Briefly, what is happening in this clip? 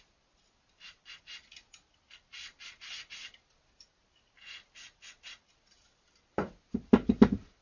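An aerosol spray can with a straw nozzle giving a series of short hissing bursts into an airsoft rifle's metal cylinder.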